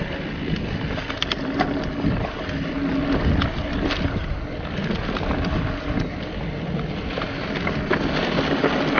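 A mountain bike ridden along a dirt trail: steady tyre and drivetrain noise with many small clicks and rattles over the bumps, and wind on the microphone.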